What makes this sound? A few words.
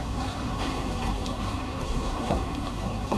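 spatula stirring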